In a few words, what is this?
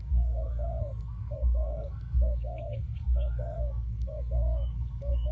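dove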